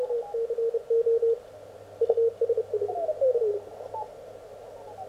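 Morse code (CW) signals from an Elecraft K1 transceiver's receiver, heard through its 400 Hz filter. Short keyed dots and dashes sit at one pitch, and between them tones slide down in pitch as the tuning knob sweeps across several stations.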